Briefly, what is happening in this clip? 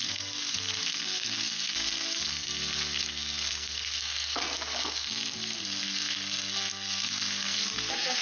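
Chicken-breast pieces and freshly added chopped onion sizzling in hot oil in a frying pan: a steady hiss throughout, while a wooden spatula stirs them.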